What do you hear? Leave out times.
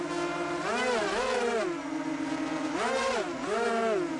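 Small quadcopter's motors buzzing.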